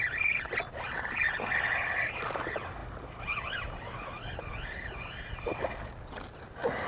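Birds chirping and calling, short wavering chirps one after another over a low steady outdoor rumble.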